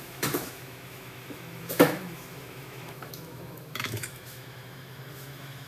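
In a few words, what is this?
hand tools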